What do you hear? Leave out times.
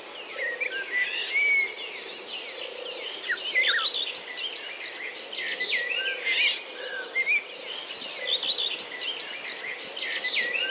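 Many birds chirping and twittering in quick short calls, over a steady high insect trill.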